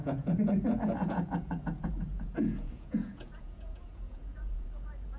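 Talking with some laughter, the voices falling away to faint, quieter speech in the second half.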